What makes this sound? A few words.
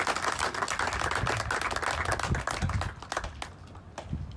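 applause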